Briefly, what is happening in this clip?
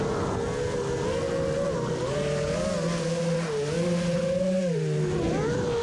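FPV quadcopter's electric motors whining, the pitch rising and falling constantly with the throttle.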